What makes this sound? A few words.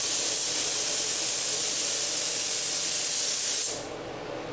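spray gun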